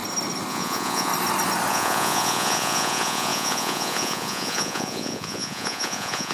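Engine of a ride-on miniature railway locomotive running steadily as it hauls a train of passenger cars. Its wheels click over the rail joints in the second half.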